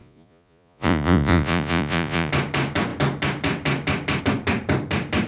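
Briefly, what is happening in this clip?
Copper boat rivet being set through a wooden rib: a few separate ball-pein hammer blows.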